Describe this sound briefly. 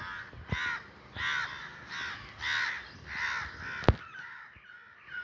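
A flock of crows cawing, many harsh calls following one another and overlapping.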